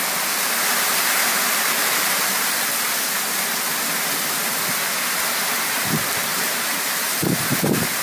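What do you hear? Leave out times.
Heavy rain pouring down in a thunderstorm, a steady hiss of rain on a wet street and cars.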